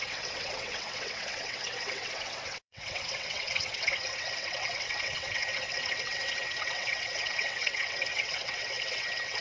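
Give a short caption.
Water trickling and splashing over rocks into a koi pond, a steady rush.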